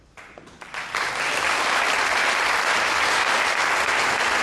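Audience applauding: a few scattered claps about half a second in, quickly building into steady applause.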